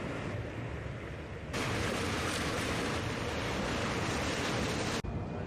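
Ocean surf with wind noise on the microphone, a steady rushing hiss. It grows louder about two seconds in and cuts off suddenly near the end.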